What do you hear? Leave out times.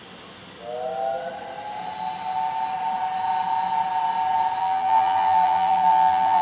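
Steam locomotive whistle.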